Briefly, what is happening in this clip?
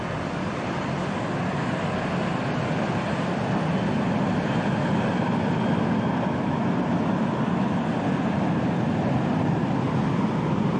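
Jet airliner engines on final approach.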